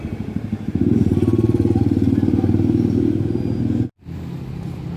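A motorcycle engine running close by, getting loud about a second in with a fast pulsing beat, then cut off suddenly near the end, after which a quieter steady low engine hum carries on.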